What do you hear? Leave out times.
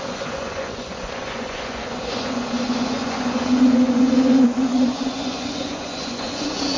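Twin-engine jet airliner taxiing with its engines at idle, a steady drone.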